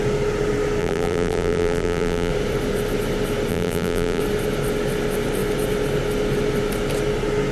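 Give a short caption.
Steady fan-like hum with a constant mid-pitched tone.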